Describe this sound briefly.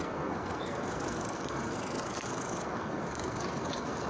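Steady outdoor background noise.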